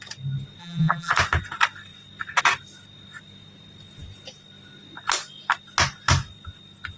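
Wooden jigsaw puzzle pieces being set into a wooden puzzle tray: short, sharp wooden clicks and taps, in a cluster about one and a half seconds in and another about five and a half seconds in.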